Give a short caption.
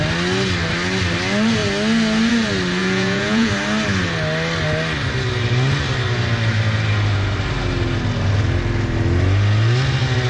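2004 Polaris RMK 800 snowmobile's two-stroke twin engine running under way.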